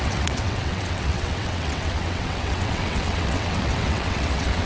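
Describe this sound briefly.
Heavy rain pouring steadily, an even hiss with a low rumble underneath.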